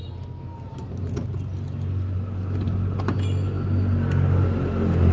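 A few light clicks and jingles of keys as a wooden door is unlocked and pushed open, over a steady low rumble that grows louder.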